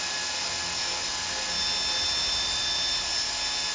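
3D-printed PLA 120 mm fan driven by a race-quad brushless motor, spinning at just over 5,000 RPM near half throttle. It makes a steady, pretty loud whir of rushing air with a thin, high motor whine over it.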